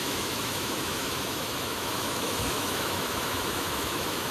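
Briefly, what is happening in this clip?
Steady rain falling, an even hiss of water throughout.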